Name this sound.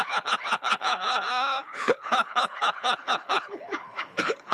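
laughter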